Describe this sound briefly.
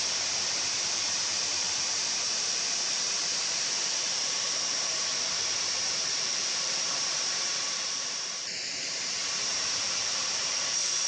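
Homemade sawmill bandsaw ripping a mahogany log lengthwise into boards. The machine runs loud and steady, a high hiss over a hum.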